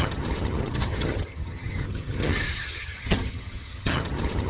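Mountain bike ridden fast on a dirt trail: a loud, even rolling rumble of tyres and bike. About two seconds in the rumble drops away for a couple of seconds, with one sharp knock in the middle, then comes back loud near the end.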